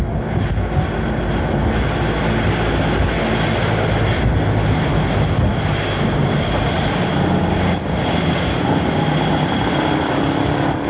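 A loud, steady engine drone with rumbling noise, its low pitch shifting a little, and a thin steady high tone above it.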